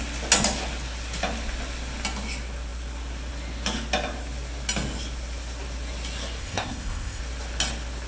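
A spoon stirring food in a pan, knocking against the pan about eight times at uneven intervals, over a faint sizzle of frying in lard.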